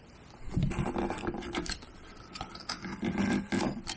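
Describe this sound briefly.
Small hand carving tool slicing and paring chips from cottonwood bark: irregular crisp clicks and short scrapes, one cut after another.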